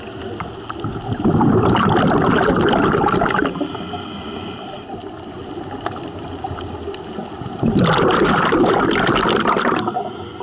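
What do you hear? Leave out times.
Scuba diver's exhaled breath bubbling out of the regulator, heard underwater.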